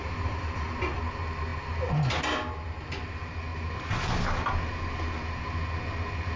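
Metal clinks and scrapes of a stainless rib rack and grill grate as a slab of ribs is pushed upright into the rack: two short clusters about two seconds apart, the first with one sharp click, over a steady low hum.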